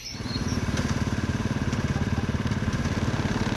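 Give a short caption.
Birds chirping briefly.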